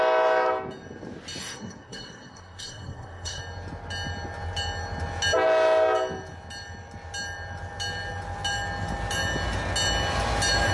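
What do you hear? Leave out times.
An EMD SD40-2 diesel locomotive approaches with a low engine rumble. Its horn sounds a chord of several tones at once.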